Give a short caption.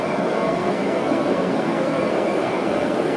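Electric commuter trains at a station platform: a steady rumble with faint tones that slowly rise and fall.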